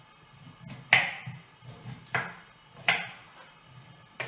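A knife cutting romanesco broccoli on a wooden chopping board: about five sharp knocks spread out, the loudest about a second in.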